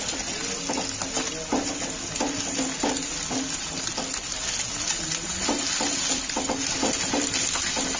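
Eggs frying in hot oil in a nonstick pan, sizzling steadily, while a spatula stirs and breaks them up with short, irregular scraping strokes against the pan.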